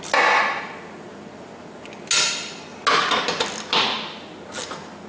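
Hand ratchet and socket clanking against a steel rock slider while its bolts are tightened by hand: sharp metallic knocks that ring on after each hit, about five spread out, with a quick run of clicks just after three seconds.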